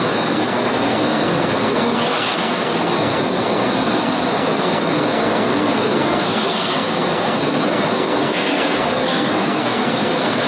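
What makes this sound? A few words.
metal tapping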